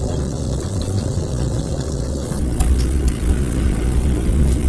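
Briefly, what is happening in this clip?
Battered tempeh deep-frying in a wok of hot oil, sizzling and bubbling steadily with fine crackles.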